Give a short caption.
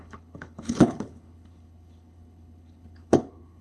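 Scattered clicks, scrapes and clunks of a screwdriver backing out the mounting screws of a car radiator cooling fan motor and of the metal motor being lifted off its plastic fan shroud.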